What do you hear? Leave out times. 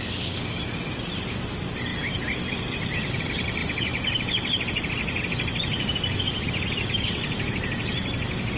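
Bush ambience: a steady high-pitched insect drone.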